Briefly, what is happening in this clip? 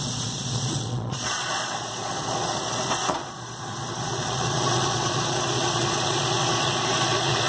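CNC plasma table cutting slots and holes into 4x2 steel tube: a steady hiss over a low hum.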